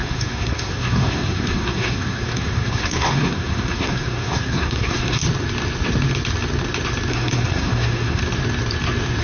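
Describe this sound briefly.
A thin stream of tap water running into a bathroom sink, faint, with scattered small splashes and ticks as a kitten paws at the stream.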